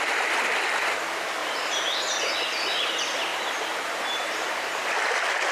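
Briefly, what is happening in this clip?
Water of a small trout stream rushing over a shallow rocky riffle.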